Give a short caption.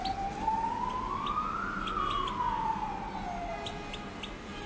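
Two caged young European goldfinches giving short, high chirps and calls, scattered all through, with small clicks among them.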